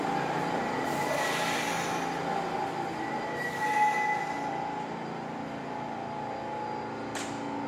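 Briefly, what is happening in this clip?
New York City subway trains running on the track, a loud steady noise of wheels on rails.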